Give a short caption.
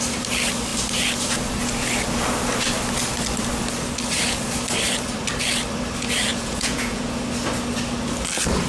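Large chef's knife cutting orange peel and carrots on a plastic cutting board.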